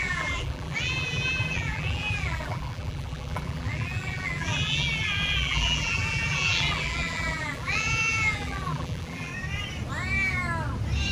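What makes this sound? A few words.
cat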